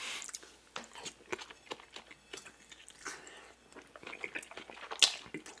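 Close-miked wet eating sounds: a soup-soaked piece of meat is bitten and chewed, with lip smacks and many small sharp clicks. The loudest click comes near the end.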